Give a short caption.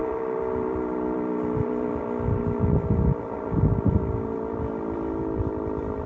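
Sentry 10V outdoor warning siren sounding its steady alert tone.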